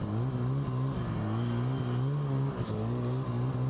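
Polaris Switchback Assault 800 snowmobile's two-stroke twin engine running under steady part throttle, its pitch wavering slightly, with a brief dip about three seconds in. It is under load, towing a broken-down snowmobile on a strap through deep snow.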